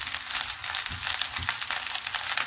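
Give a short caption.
Egg fried rice sizzling in a nonstick pan: a steady hiss thick with fast, fine crackles, with a few soft low knocks now and then.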